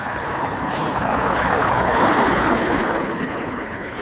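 A road vehicle passing by: tyre and engine noise builds to a peak about halfway through, then fades away.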